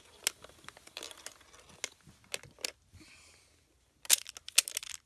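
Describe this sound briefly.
Plastic magnetic building tiles of a toy car being handled: scattered light clicks and clacks.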